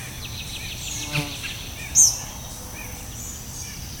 Sounds heard on a 15 minute walk on Trail 3, early morning, Ouabache State Park, Bluffton, IN. Recorded at an Arts in the Parks Soundscape workshop at Ouabache State Park, Bluffton, IN. Sponsored by the Indiana Arts Commission and the Indiana Department of Natural Resources.
Indiana, USA